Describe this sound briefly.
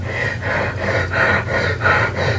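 A man hyperventilating.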